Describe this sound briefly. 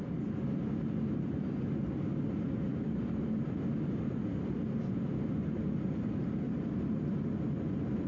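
Steady engine and airflow drone inside the cabin of an Airbus A321-200 in flight, heard from a window seat. It is a dense, even low rumble with a faint steady hum over it.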